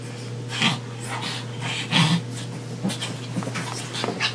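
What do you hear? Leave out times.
Two Pekingese dogs playing: faint, irregular short sniffs, snuffles and scuffling, over a steady low hum.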